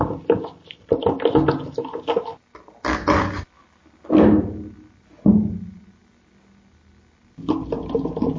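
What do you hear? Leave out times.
Screwdriver turning screws out of an old Black & Decker drill's metal gear housing.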